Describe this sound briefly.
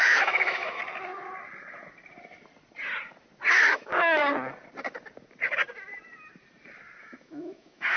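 Vultures calling.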